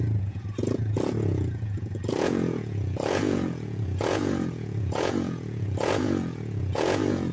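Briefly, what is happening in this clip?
Apollo 125cc pit bike's single-cylinder four-stroke engine blipped on the throttle.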